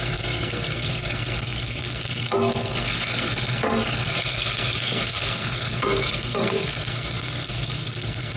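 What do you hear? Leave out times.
Pork cubes frying in a stainless steel pot over very low heat, with a steady sizzle; the little oil has almost cooked away as the pork turns golden brown and crisp.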